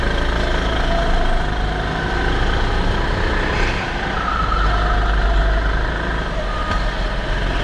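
Go-kart engine running at speed, its pitch rising and falling as the kart accelerates out of and slows into the corners.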